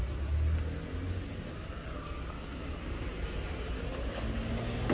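Low rumble of street traffic, with a sharp knock near the end.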